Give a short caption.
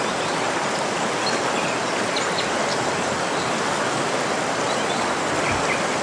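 Steady rush of a river's flowing water, with scattered faint, short, high chirps over it.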